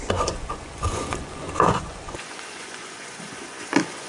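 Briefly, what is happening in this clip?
Chef's knife chopping green onions on a wooden cutting board.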